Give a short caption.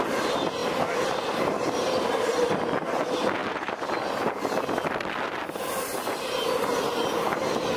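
Freight cars of an intermodal train loaded with highway trailers rolling past close by. A steady rumble and rattle of wheels on rail, with repeated clicks of wheels over rail joints and at times a faint steady tone.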